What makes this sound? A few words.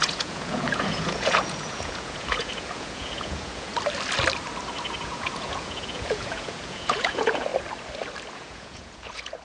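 paddle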